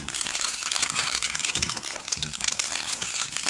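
Clear plastic wrapper around a trading card crinkling as it is handled, a steady run of small irregular crackles.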